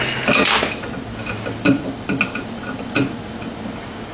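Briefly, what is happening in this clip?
Plastic snack bag crinkling in two long stretches as cheese sticks are pulled out, with light taps of the sticks and hand on a ceramic plate.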